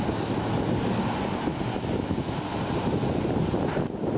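Loud, steady rushing noise of wind buffeting the microphone.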